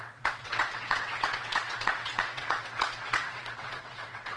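Audience applauding, many hands clapping at once. It starts suddenly, then tapers off and stops near the end.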